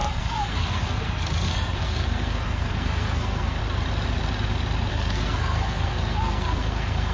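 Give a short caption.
Farm tractor engine running steadily as it pulls a trailer float slowly past, with faint crowd voices in the background.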